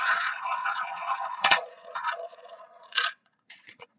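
Ball rolling round a spun tabletop roulette wheel: a steady rattling whir that fades, broken by a few sharp clicks as the ball bounces over the pocket dividers. It settles into a pocket about three seconds in.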